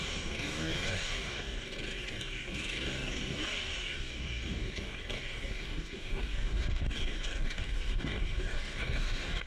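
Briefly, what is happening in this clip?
Dirt bike engine revving up and down again and again as it is ridden, with scattered knocks and clatter.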